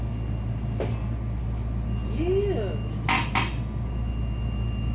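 Steady low hum inside a commuter rail car standing still at a station, with no wheel or track noise. A faint click comes about a second in, and two sharp metallic clinks about a third of a second apart follow just past the middle.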